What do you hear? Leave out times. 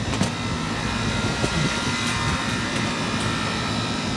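Three-phase air-conditioning unit running steadily, its compressor and fan giving a low hum over a broad rushing noise.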